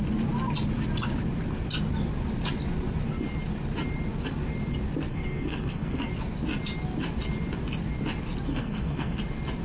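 Close-miked chewing of sticky rice and shredded beef serundeng, with small wet mouth clicks and smacks scattered irregularly over a low steady hum.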